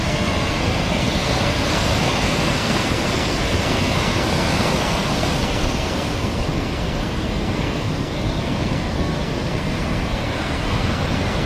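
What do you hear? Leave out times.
Steady rushing noise of ocean surf and water washing close by at water level.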